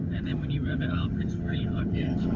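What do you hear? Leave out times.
Stage 3 tuned Audi RS3 saloon's turbocharged five-cylinder engine accelerating hard, rising in pitch and dropping sharply at each upshift. It is heard from inside the cabin.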